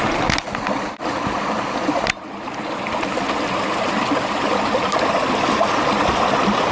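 A creek running with a steady rush of water, broken by two sharp clicks in the first two and a half seconds.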